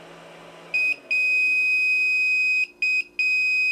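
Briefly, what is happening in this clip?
Power inverter's low-battery alarm.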